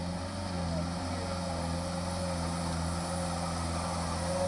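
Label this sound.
truck engine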